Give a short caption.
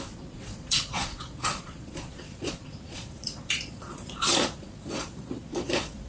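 A person chewing and biting crisp food at close range, with a run of short crunches.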